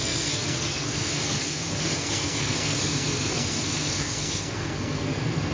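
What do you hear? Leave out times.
A machine drones steadily under a loud, even hiss.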